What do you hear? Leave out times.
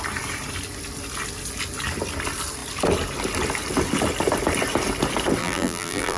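Tap water running into a metal pot of flour-coated lamb trotters in a kitchen sink, with hands rubbing and splashing the pieces in the milky water.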